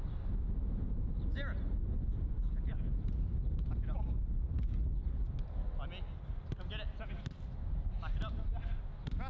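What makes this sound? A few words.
soccer ball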